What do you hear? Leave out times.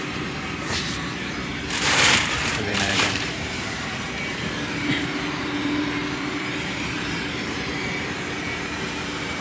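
Handling noise inside a car's cabin.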